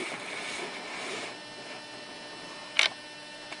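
Camcorder zoom motor whirring faintly for about the first second and a half, then a single sharp click about three seconds in, over a low steady hum.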